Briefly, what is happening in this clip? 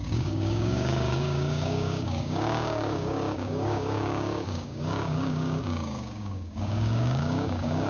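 Chevy K5 Blazer's engine revving hard over and over, the pitch rising and falling in repeated surges as the truck churns through deep mud.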